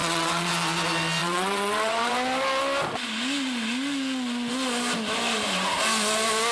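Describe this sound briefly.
Rally cars' engines at full throttle. A Renault Clio accelerates away, its engine note climbing steadily.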